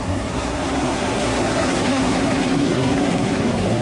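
The 1970 Dodge Hemi Challenger's 426 Hemi V8 running as the car approaches and drives past. It grows louder as the car nears, and its pitch drops a little as it goes by near the end.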